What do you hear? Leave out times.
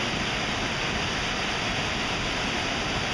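Waterfall in high, muddy flow: Wai'ale Falls on the Wailuku River, a steady, unbroken rush of water pouring over a lava ledge.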